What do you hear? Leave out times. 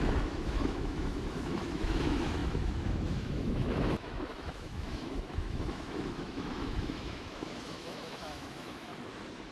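Wind buffeting the microphone of a camera moving fast down a ski slope, a steady rushing rumble.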